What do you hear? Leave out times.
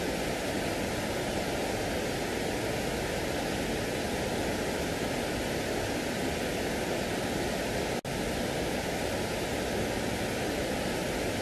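Steady sleep-aid noise track: an even, unchanging hiss like rushing water.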